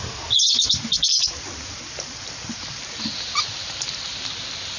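A young macaque squealing in a cluster of short, shrill bursts about half a second to one and a half seconds in.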